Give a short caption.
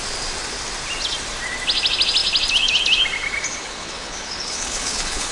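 Outdoor ambience: a steady low rumble and hiss.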